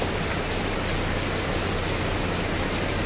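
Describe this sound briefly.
Heavy rain falling steadily, with van engines running.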